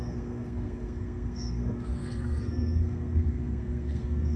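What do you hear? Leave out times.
Steady low mechanical hum, like an idling engine or machinery, running on without change.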